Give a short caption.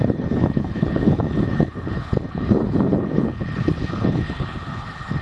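Twin rear-mounted jet engines of a small jet running on the runway.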